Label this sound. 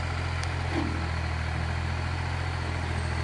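tractor engine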